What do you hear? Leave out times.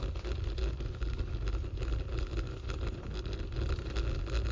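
Bicycle riding over a bumpy dirt path: continuous low tyre rumble and rattling from the bike, with wind on the microphone and a steady hum underneath.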